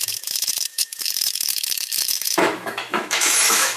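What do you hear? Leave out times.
Allen key and small wrench tightening a screw and nut on a 3D-printed plastic hinge: rapid small metallic clicks and rattles.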